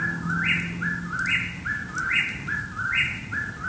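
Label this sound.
whip-poor-will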